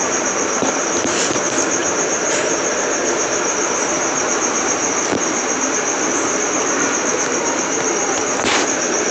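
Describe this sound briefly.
A steady, high, finely pulsing trill like a cricket's, running on unbroken, with a few sharp clicks or taps scattered through it.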